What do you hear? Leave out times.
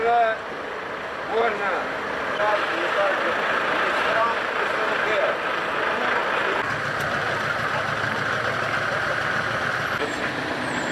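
Outdoor vehicle and engine noise, a steady din.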